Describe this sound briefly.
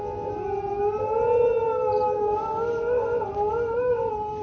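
A few groups of short, rapidly pulsed calls.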